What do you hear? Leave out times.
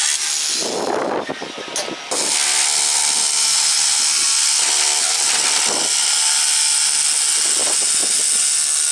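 Electric jigsaw cutting through 5 mm steel plate, a steady high rasping cut.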